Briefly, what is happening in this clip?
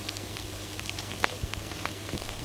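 Vintage surface-noise effect: steady crackle and hiss with scattered sharp pops over a low, steady hum.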